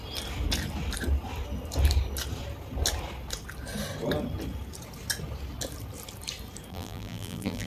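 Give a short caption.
Close-up eating sounds: chewing a mouthful of rice and omelette, with many short, sharp wet mouth clicks and smacks throughout.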